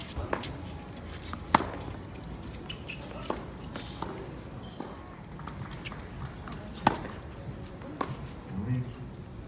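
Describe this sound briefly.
Tennis rally on an outdoor hard court.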